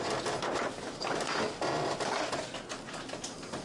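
Leather and hand tools being handled on a worktable: irregular rustling and scraping with light knocks.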